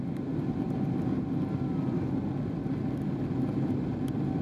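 Steady cabin noise of a Boeing 777-300ER's GE90-115B turbofan engines at climb power just after takeoff, heard from inside the passenger cabin, with a faint steady tone over a deep, even rush.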